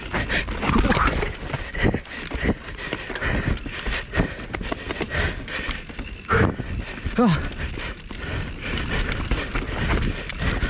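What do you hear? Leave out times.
Mountain bike descending a rough forest dirt trail at speed: a constant, irregular clatter and rattle of the bike over roots and bumps, with tyres rumbling on the dirt.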